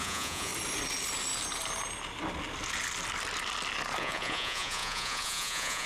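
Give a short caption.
Battery-powered toy car running along a flexible plastic race track.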